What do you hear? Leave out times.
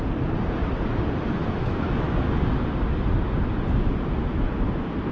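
Steady roar of ocean surf breaking, with wind rumbling on the microphone.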